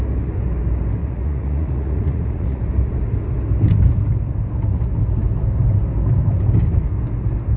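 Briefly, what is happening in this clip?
Steady low rumble of a car driving on a highway, heard from inside the cabin.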